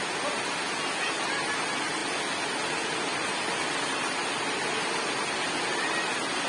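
Heavy tropical rain pouring down, a steady unbroken hiss of downpour.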